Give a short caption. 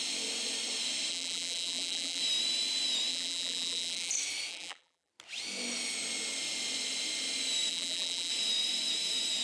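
Festool C18 brushless cordless drill driver on speed 2 boring a 12 mm brad point bit into oak.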